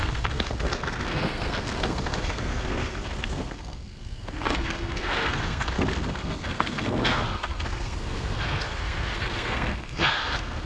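Mountain bike descending a rough, muddy trail: heavy wind rumble on the camera microphone with scattered knocks and rattles from the bike over the ground.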